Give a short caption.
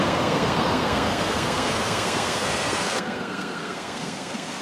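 Steady rush of flowing river water.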